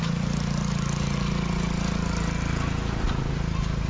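Motorcycle engine running steadily, a low even hum, with a steady hiss over it.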